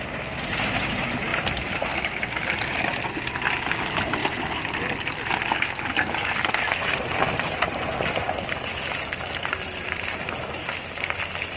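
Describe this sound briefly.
Mitsubishi Triton pickup's tyres crackling and squelching as they work through wet mud and loose stones on a slippery descent, with a low rumble beneath.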